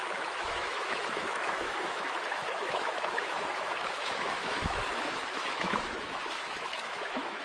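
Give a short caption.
Creek water rushing steadily over a shallow, rocky riffle, an even splashing hiss.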